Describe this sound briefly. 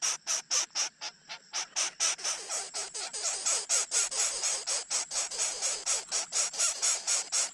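Greater coucal nestlings begging at the nest.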